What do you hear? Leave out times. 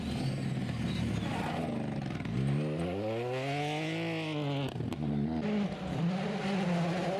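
Rally cars driven flat out on a gravel stage.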